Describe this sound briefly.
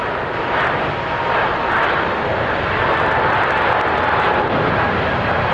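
Boeing 777-300ER's GE90 turbofans at takeoff thrust during the takeoff roll and lift-off: loud jet engine noise with whining tones that slowly fall in pitch.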